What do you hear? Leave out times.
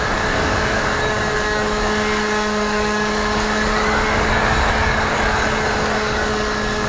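Model aircraft's motor and propeller running steadily at a constant pitch, heard from a camera mounted on the aircraft.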